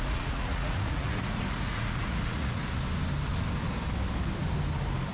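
Steady rain falling in a city street, with a low rumble of road traffic underneath.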